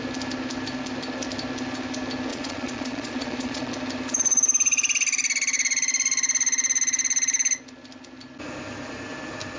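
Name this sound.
metal lathe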